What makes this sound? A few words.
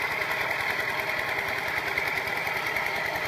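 tractor engine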